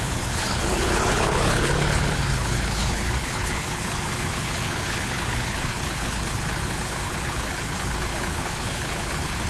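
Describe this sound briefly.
Slow-moving city buses and cars on a narrow street.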